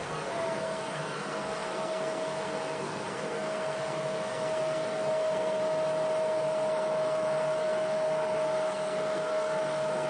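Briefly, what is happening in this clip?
Vegetable fritter (bakwan) batter frying in hot oil in a pan.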